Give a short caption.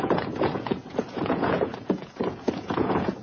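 Horse hooves clip-clopping on a street: many quick, irregular knocks throughout.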